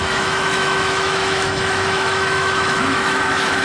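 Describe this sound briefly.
Daewoo Puma 150G CNC gang lathe's axis drives moving the tool slide on rapid.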